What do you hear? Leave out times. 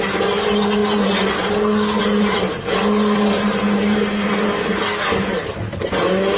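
Handheld immersion blender running in a stainless stockpot, pureeing roasted butternut squash chunks with water into soup: a steady motor hum with churning liquid.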